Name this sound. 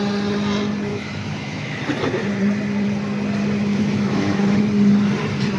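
machinery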